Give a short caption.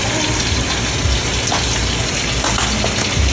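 Steady sizzling and bubbling of stovetop cooking: a wide pot of water at a rolling boil, with sausage pieces frying in oil in a pan. A few sharp clicks.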